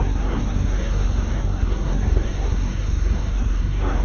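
Boat engine running steadily at low speed, a deep even throb.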